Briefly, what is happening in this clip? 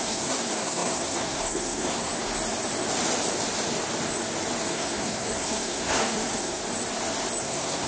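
Steady din of crab-processing machinery, conveyors and motors running, with a constant high whine over it.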